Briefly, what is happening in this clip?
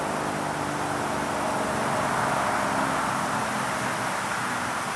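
Sentry 40V2T outdoor warning siren winding down.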